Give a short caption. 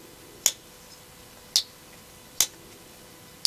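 Serge Panchenko Slip 7 titanium slipjoint pocket knife opened and closed over and over, its backspring snapping the blade into the open and closed positions.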